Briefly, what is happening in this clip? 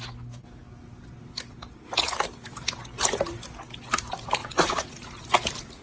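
Slime being pressed and handled by hand, giving irregular wet, sticky crackles and sharp pops over a steady low hum.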